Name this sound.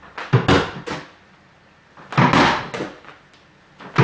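thrown ball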